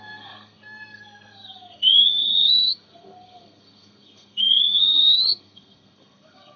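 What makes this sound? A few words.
magpie-robin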